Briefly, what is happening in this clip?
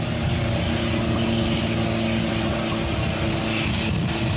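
Engine of a modified off-road 4x4 on big mud tyres revving hard several times, its pitch rising and falling with each blip of the throttle.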